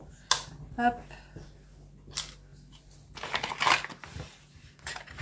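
Crinkling and rustling of a kraft paper pouch as small diamond-painting tools are slipped back into it and it is folded shut, with a few sharp clicks and a longer rustle about three and a half seconds in.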